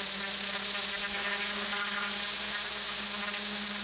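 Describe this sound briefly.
Pressure washer running steadily: a constant machine hum with the hiss of the lance's water jet blasting the paving slabs.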